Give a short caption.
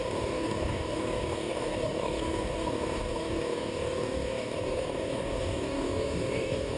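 Go-kart engine running hard at racing speed, its pitch rising and falling gently through the corners, with a low rumble underneath.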